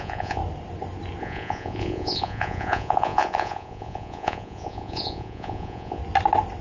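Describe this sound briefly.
Plastic clicks and knocks as a battery-powered toy iron is handled and its battery cover opened, with short bird chirps behind.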